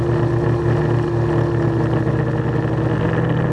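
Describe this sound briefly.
Quadcopter drone's electric motors and propellers buzzing steadily in flight, heard up close from the camera on board.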